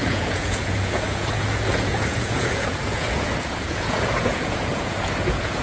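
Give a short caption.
Sea water lapping and washing against rocks and the board, with wind noise on the microphone.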